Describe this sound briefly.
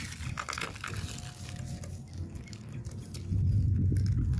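Small pebbles clicking and crunching against each other as a hand picks stones up from a bed of river pebbles and gravel.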